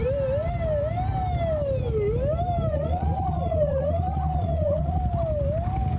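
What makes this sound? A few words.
police siren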